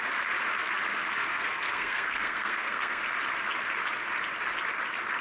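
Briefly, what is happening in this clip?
An audience applauding.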